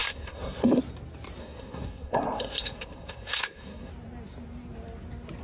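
A hammer tacker being handled, giving a few scattered sharp clicks and knocks, with a brief scuffing noise near the middle.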